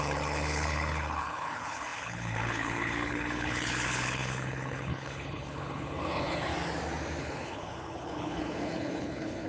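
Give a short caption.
Argosy cab-over truck's 620 Cummins diesel through an 8-inch straight-pipe single stack, pulling away under load and working up through the gears.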